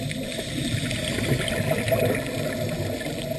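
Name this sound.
scuba bubbles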